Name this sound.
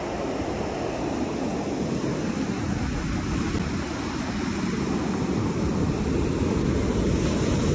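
ocean waves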